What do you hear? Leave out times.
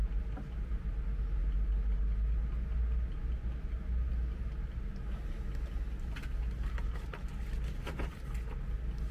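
A steady low rumble with a faint steady hum underneath soldering work on a charger's circuit board. A few light clicks and taps from tools being handled come through.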